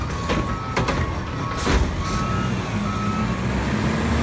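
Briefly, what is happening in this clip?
Heil front-loader garbage truck's diesel engine running and revving as its hydraulic arm lifts and tips a green yard-waste cart, with several sharp clanks of the cart and a short beeping alarm.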